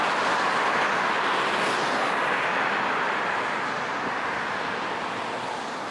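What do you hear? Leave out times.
Steady road and traffic noise of cars driving along a busy road, with slow swells as vehicles pass.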